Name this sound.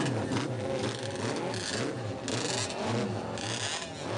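motorcycle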